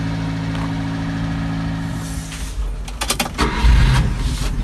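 Subaru Sambar truck's small four-cylinder engine idling steadily, then stopping about halfway through when the ignition is switched off. Irregular knocks and low thumps follow near the end.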